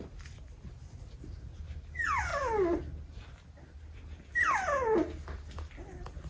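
An Australian Shepherd puppy whining twice, each cry sliding down in pitch and lasting under a second, the second a couple of seconds after the first. Faint scuffling and ticking of puppies moving on a blanket lies underneath.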